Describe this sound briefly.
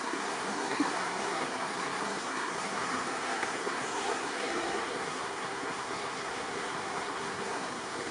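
Rain-swollen creek rushing steadily over its bed.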